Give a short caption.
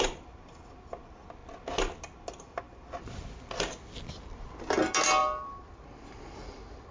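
A scratch awl scribing a line along a steel bracket against a snowmobile's aluminum tunnel: a series of short metallic scrapes and clicks, about five.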